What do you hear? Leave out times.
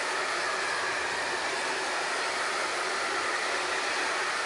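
Freight train of tank wagons passing on the main line: the rumble of wheels on rail grows louder as the train approaches.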